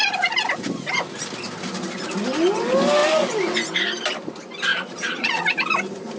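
Young chickens (chicks) peeping with short, high chirps. A longer, lower call rises and falls about two and a half seconds in.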